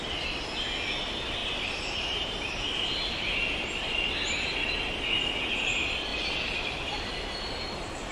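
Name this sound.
birds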